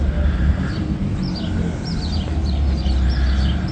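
Small birds chirping, short high sweeping notes coming several times a second, over a steady low rumble.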